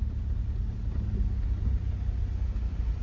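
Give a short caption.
Jeep's engine and tyres rumbling steadily at low speed over gravel, heard from inside the cabin.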